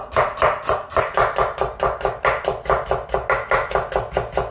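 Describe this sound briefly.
Chef's knife chopping raw potato into thin strips on a wooden cutting board. A few spaced strokes.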